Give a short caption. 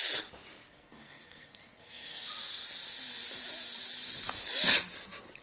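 A person hissing like a snake: a short sharp hiss.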